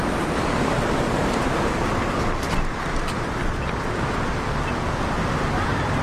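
Steady road traffic noise from cars passing on a busy street, with a few brief clicks about two and a half seconds in.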